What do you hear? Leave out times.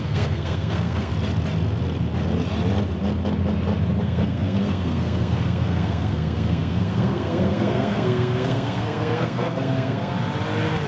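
Many demolition derby car engines running and revving hard together, pitches rising and falling as the drivers gun them. A few sharp crunches of cars ramming each other come through.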